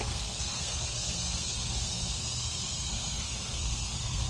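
Steady background hiss with a low rumble underneath, unchanging throughout; no distinct sound event stands out.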